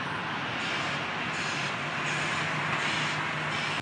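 Steady wash of distant city traffic noise heard from high up, with a faint low hum coming in about one and a half seconds in.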